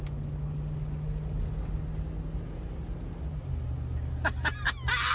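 Chevrolet Avalanche V8 running under acceleration, heard from inside the cab. Its steady engine tone steps down about two-thirds of the way through as the freshly swapped used 4L60 automatic transmission upshifts. A short vocal sound comes near the end.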